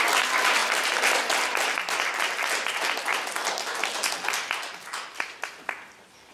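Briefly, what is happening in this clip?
Audience applauding.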